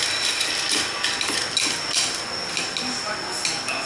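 Scattered light clinks and taps of utensils against a dish, irregularly spaced, over a faint steady high-pitched whine.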